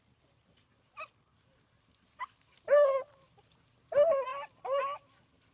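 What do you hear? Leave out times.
Beagles on a rabbit hunt barking in short, separate calls. A few single barks are spread out.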